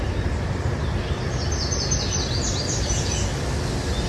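Steady low rumble of a car driving on a paved road. About one and a half seconds in, a bird sings a quick run of about eight falling notes, lasting under two seconds.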